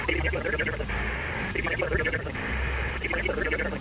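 Amateur HF transceiver's speaker giving a steady band hiss with faint, garbled sideband voices coming through, as the operator listens for answers to his CQ call.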